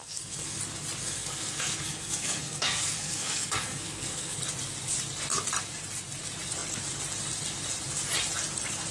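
Raw chicken pieces sizzling in hot oil in a steel kadai while being stirred with a perforated metal ladle. A steady frying hiss runs throughout, with a few sharp clicks as the ladle knocks and scrapes against the pan.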